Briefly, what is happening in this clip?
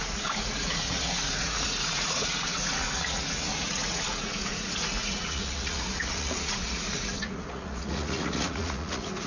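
Water from a tap running into a small sink over hands being washed.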